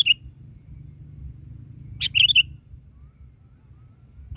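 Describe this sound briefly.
Sooty-headed bulbul calling.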